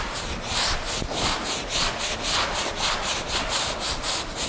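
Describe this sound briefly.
Blackboard duster rubbing chalk writing off a blackboard in quick, continuous back-and-forth strokes.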